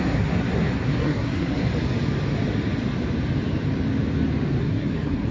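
Steady low rumble of street traffic outdoors, with faint background voices.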